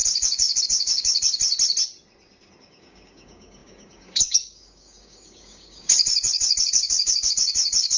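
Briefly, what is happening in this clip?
Male olive-backed sunbird singing hard in the wild-bird 'ngalas' style.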